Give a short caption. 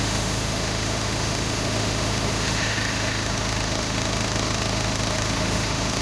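Van-mounted drain jetter's engine and high-pressure pump running steadily at a constant speed.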